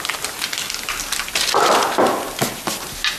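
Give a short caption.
Handling noise.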